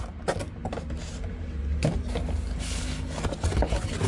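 Packaging being handled on a table: a few light knocks and some rustling.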